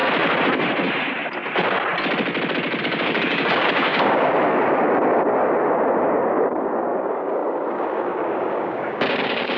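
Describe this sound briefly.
Sustained rapid machine-gun fire mixed with rifle shots, a dense continuous rattle of gunfire.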